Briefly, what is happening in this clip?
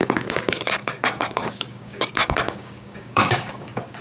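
ASMR sounds close to a microphone: whispering, and clusters of rapid clicking and crackling from fidget toys handled right at the mic.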